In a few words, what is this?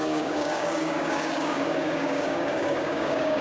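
race car engine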